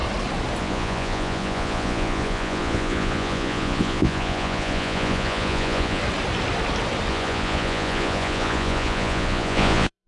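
Steady rushing of river water, with one sharp knock about three and a half seconds in. The sound drops out for a moment near the end.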